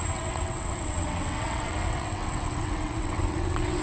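Distant quadcopter's electric motors and propellers buzzing in a steady hover on a 4S battery, held at about 25% throttle, the pitch creeping up slightly. Wind rumbles on the microphone underneath.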